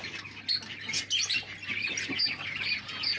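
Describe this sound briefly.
Lovebirds chattering and squawking without pause during mating: a dense stream of shrill chirps and sharp calls.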